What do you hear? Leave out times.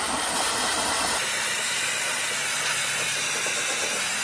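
JellyFish handheld high-velocity pet dryer running steadily with its wider nozzle fitted, a continuous rush of air blown into a dog's coat.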